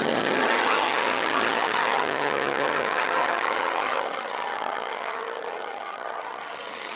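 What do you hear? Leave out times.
NASCAR stock cars' V8 engines at high revs, one car after another passing and pulling away, the engine note rising as they accelerate and falling as they go by.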